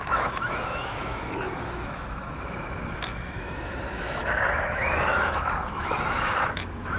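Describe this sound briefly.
GP Toys Rider 5, a 1:16 four-wheel-drive battery-electric RC car, driving on asphalt: its motor and gears whine, rising and falling in pitch again and again as the throttle is worked, with the tyres running over the pavement and a few short clicks.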